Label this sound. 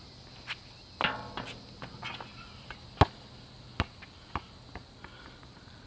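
basketball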